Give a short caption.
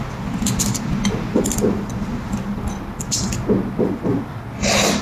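Balut eggshells being handled and picked at with fingernails: light clicks and taps, with two short, louder crackles of shell.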